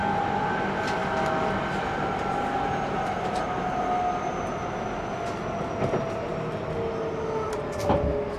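Seibu 6000 series renewal car's GTO-inverter traction motors heard from inside the car: several whining tones fall steadily in pitch as the train slows. Scattered clicks from the running gear, with a sharper knock about eight seconds in.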